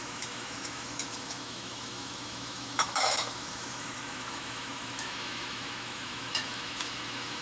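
Metal spoon clinking and scraping against a stainless steel pan as scrambled egg is tipped in and stirred through fried rice, with a louder clatter about three seconds in. Underneath runs the steady hum of a blower fan, with faint sizzling.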